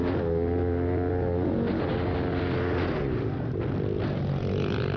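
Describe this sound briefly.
Small single-cylinder pit bike engine revving hard while racing on a dirt track, heard from the rider's helmet, its pitch rising and falling with the throttle and gear changes.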